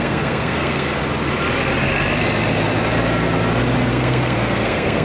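City street traffic: buses and cars running on the road close by, with a low engine hum that swells from about two seconds in.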